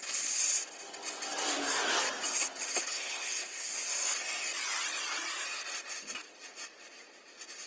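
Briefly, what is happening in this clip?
Oxy-fuel torch hissing as its flame works on the steel of a trailer axle mount. The hiss surges louder and breaks off several times.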